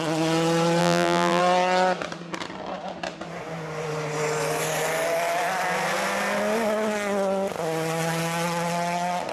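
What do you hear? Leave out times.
Nissan Micra N5 rally car's engine at full throttle, its note climbing through the gears and dropping at each shift or lift, over several hard runs.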